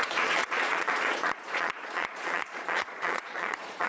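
Small audience applauding, a dense patter of hand claps that starts abruptly and thins out toward the end.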